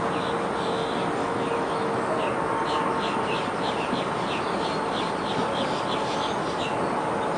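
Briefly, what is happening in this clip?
Small birds chirping in quick, short, repeated notes over a steady outdoor background hum.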